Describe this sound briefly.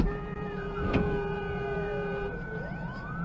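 Emergency vehicle siren wailing in slow rising and falling sweeps.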